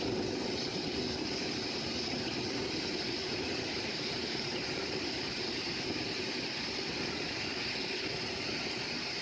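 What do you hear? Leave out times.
A few light knocks.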